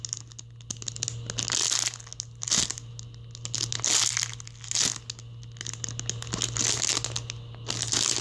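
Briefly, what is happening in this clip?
Clear plastic bag crinkling and rustling in irregular bursts as a squishy toy is handled and unwrapped inside it.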